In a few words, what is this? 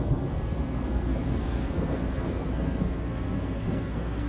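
thunder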